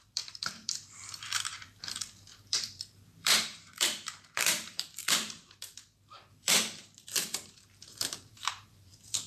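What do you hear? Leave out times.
Plastic snap-clips of a Dell Latitude 5450 laptop's screen bezel popping loose one after another as the bezel is pulled off the display lid. It makes a long run of sharp, irregular clicks and cracks, with scraping of plastic between them.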